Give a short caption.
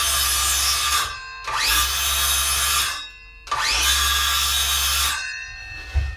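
Handheld circular saw cutting a wooden board in short runs.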